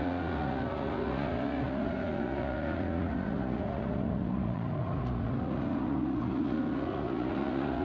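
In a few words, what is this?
race truck engine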